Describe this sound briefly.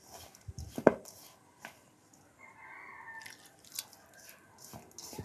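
A hand rubbing and squeezing crumbly thekua dough of wheat flour, maida, semolina, sugar and oil in a steel bowl.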